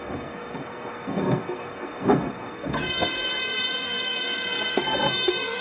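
A multimeter's continuity beeper comes on about halfway through and holds one steady high tone, signalling continuity across the Z-axis end-stop microswitch. Before it there are a few faint soft knocks.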